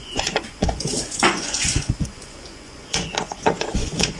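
Scattered light clicks and taps of small plastic balls and a plastic bingo ball cage being handled, coming irregularly with short gaps between them.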